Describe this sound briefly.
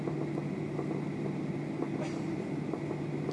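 Cabin noise of a Boeing 737-800 rolling along the ground: its CFM56 jet engines run steadily over the rumble of the wheels, with a scattering of brief clicks and rattles.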